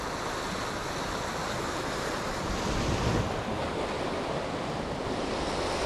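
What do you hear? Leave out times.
Sea waves washing, with gusting wind rumbling on the microphone.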